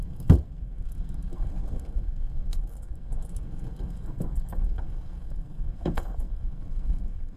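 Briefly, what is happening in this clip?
Noise aboard a small fishing boat at sea.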